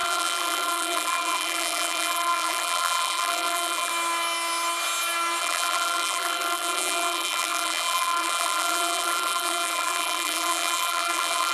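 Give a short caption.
High-speed rotary tool on a homemade copy router, whining steadily while its bit cuts a slowly turning wooden lure blank, with a rasping cutting noise over the tone.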